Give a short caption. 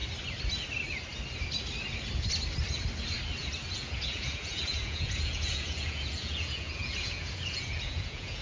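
A migrating flock of birds calling from the trees: a continual scatter of short, high chips and twitters, busier in some stretches than others, over a steady low rumble.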